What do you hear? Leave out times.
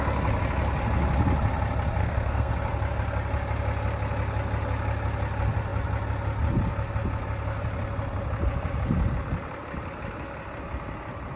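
Case IH Maxxum MXU125 tractor's diesel engine idling steadily.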